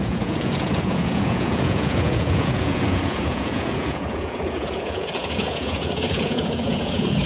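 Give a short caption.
Ryko Voyager II rollover car wash scrubbing the car with its spinning brushes and water spray, heard from inside the car: a loud, steady rumbling swish that starts abruptly and grows louder later on.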